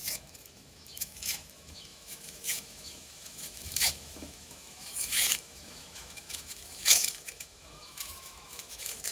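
Small knife peeling an onion: the dry, papery skin tearing and crackling off in short scrapes, about half a dozen of them, the sharpest about three-quarters of the way through.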